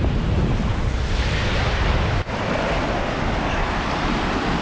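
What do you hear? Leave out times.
Strong wind buffeting the microphone.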